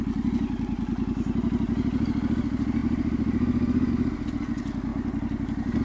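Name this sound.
motorcycle engine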